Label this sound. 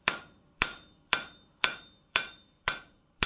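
hammer on anvil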